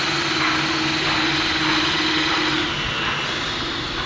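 Cordless drill with a paddle mixer running steadily in a bucket, stirring two-part epoxy floor coating; its steady hum and whine stop about three seconds in.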